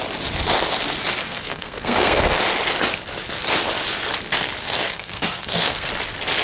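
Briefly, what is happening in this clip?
Clear plastic bags around packaged baby clothes crinkling and rustling in irregular bursts as the packets are picked up and moved about.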